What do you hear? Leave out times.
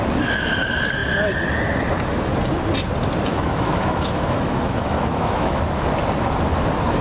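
Steady street traffic noise, a continuous low rumble of road vehicles.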